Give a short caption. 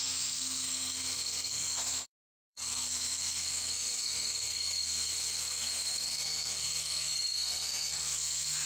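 Small RC helicopter hovering, its motor and newly fitted metal rotor head and blades giving a steady high-pitched whine that wavers slightly in pitch as the throttle changes.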